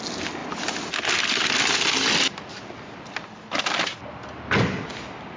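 Shopping bags rustling as they are handled and loaded into a car trunk, stopping abruptly, followed by a few knocks and one heavy thump. Two short high beeps sound near the end.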